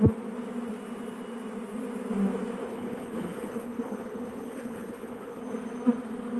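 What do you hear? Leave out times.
A mass of Asian honey bees (Apis cerana) buzzing steadily as the clustered colony is handled, with a few short knocks.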